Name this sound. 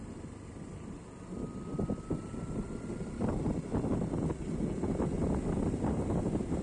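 moving vehicle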